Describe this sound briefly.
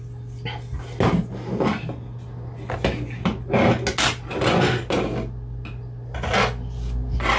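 Hard plastic pieces of a toy diorama being handled and pushed together.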